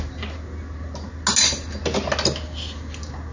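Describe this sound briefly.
Dillon RL550B progressive reloading press being worked by hand while loading .223 ammunition: irregular metallic clicks and clinks of the shellplate being indexed, the handle cycling and brass cases and bullets being handled, with a few louder clanks scattered through.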